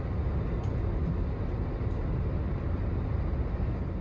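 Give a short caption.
Steady rumble of a passenger train running at speed, the wheels on the rails heard from inside the coach.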